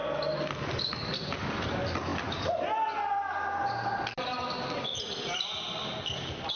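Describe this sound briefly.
Basketball dribbled and bounced on a gym floor, with players' voices in an echoing gym.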